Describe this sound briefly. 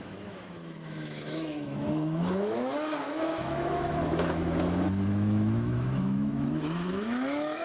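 Ferrari 458's V8 with an aftermarket valved Fi Exhaust system, revving and accelerating hard.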